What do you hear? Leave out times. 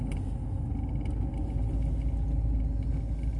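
Car driving slowly.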